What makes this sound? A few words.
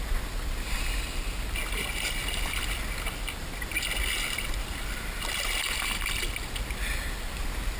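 kayak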